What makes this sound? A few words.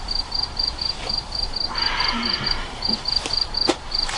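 cricket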